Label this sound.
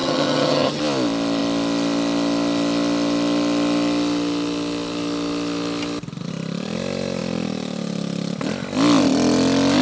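motorcycle engine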